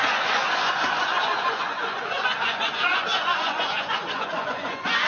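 A large audience laughing loudly and steadily after a joke.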